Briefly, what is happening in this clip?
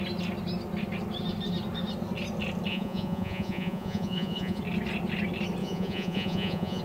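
Nightingale singing: a string of short varied phrases.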